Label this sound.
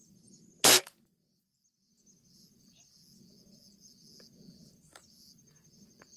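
air rifle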